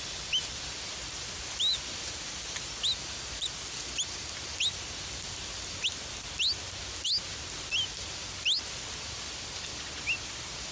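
Stripe-throated bulbul nestling begging: about a dozen faint, thin, high squeaks, each a quick upward-sweeping note, at irregular intervals while the parent arrives to feed it.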